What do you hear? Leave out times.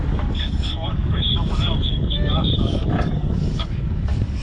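A small boat's engine running, with wind buffeting the microphone and a steady low rumble, under talk among the crew.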